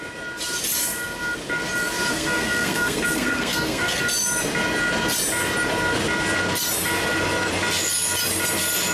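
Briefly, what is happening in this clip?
Canadian Pacific Holiday Train's diesel locomotive horn sounding several blasts as it approaches. The last blast is held long and slides down in pitch as the locomotive passes. After it, the lit cars roll by with a steady rumble and wheel clatter.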